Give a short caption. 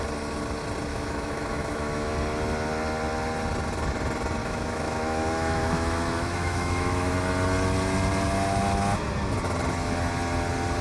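Cagiva Mito 125's single-cylinder two-stroke engine pulling under way.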